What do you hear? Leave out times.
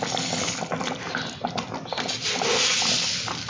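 Thick milk and rice pudding (payesh) simmering in a pan, its bubbles popping softly with many small pops over a faint hiss.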